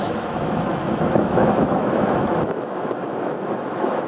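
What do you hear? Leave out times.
Ice avalanche falling from a hanging glacier down a rock cliff: a continuous rumble of tumbling ice and snow.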